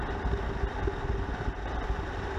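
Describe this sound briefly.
Motorcycle engine running steadily under a dense, even rush of road noise.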